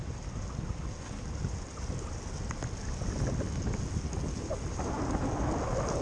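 Wind rumbling on the camera microphone of a bicycle rolling fast down a wet road, with tyre hiss on the wet asphalt. A louder stretch of hiss lasts about a second late on.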